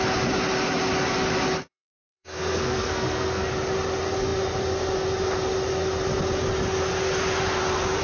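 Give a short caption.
Vermeer horizontal directional drilling rig's diesel engine running steadily, with a constant mid-pitched tone over the engine noise.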